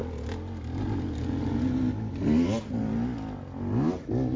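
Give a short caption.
Enduro dirt bike engines revving hard on a loose, steep hillclimb, the pitch rising and falling again and again as riders blip the throttle.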